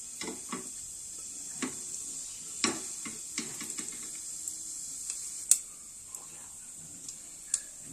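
Cumin seeds crackling in hot desi ghee in an aluminium pressure cooker: about a dozen sharp, irregular pops as the seeds temper.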